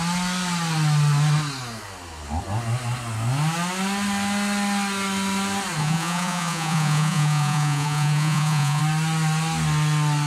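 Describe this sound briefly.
Two-stroke chainsaw running at a low steady speed.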